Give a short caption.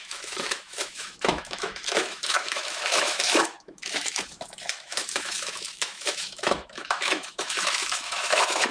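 Plastic shrink-wrap and foil packs of Panini Prizm basketball cards crinkling and tearing as the hobby boxes are unwrapped and the packs handled. It is a continuous crackle with many sharp rustles.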